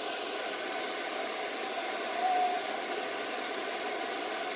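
Electric kettle heating water: a steady hiss that holds an even level, with one brief faint tone a little under halfway through.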